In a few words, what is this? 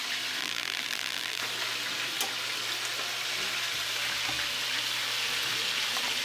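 frying food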